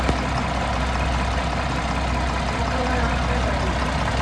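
Asphalt paver's diesel engine running steadily at low revs, a constant low drone.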